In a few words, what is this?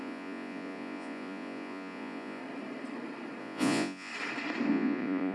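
rifle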